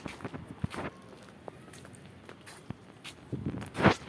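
Footsteps on a concrete rooftop floor: a scatter of soft, irregular steps and small clicks.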